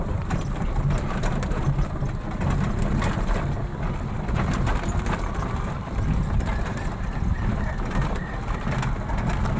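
Motorbike engine running steadily as the bike rides over a rough, mud-caked road, with scattered knocks and rattles from the bumps.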